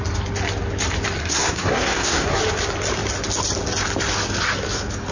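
Footsteps crunching irregularly on loose gravel, starting about one and a half seconds in.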